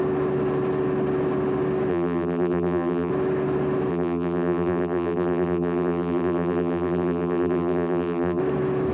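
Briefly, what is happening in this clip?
The cabin sound of a 2010 MCI D4500CL coach cruising at highway speed. Its Cummins ISM diesel and Allison B500R automatic drivetrain give a steady drone that holds one pitch, under a constant hiss of tyre and road noise.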